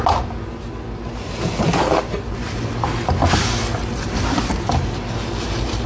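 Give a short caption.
Chef's knife chopping garlic and onion on a wooden cutting board: irregular sharp knocks of the blade hitting the board.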